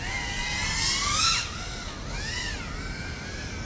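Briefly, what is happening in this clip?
FPV quadcopter's brushless motors and propellers whining, the pitch rising and falling with throttle.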